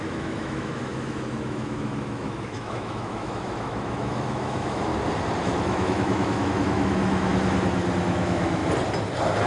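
British Rail Class 03 diesel shunter 03144 running light, its Gardner eight-cylinder engine running steadily and growing louder as it approaches.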